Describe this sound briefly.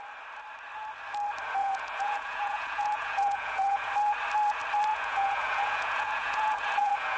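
Sputnik 1's radio beacon heard over a shortwave receiver.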